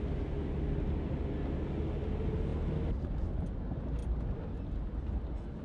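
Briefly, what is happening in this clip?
Engine and road noise inside a moving vehicle's cabin, a steady low rumble.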